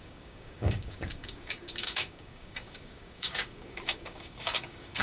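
Fingers handling and pressing small adhesive vinyl pieces on a plastic cutting mat: a scatter of small taps, clicks and crinkles, the loudest about one and a half seconds in.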